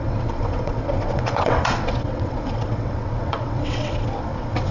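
Clear plastic clamshell herb container being handled and pried open: a quick run of sharp plastic clicks about one and a half seconds in, then one more click about two seconds later, over a faint low hum.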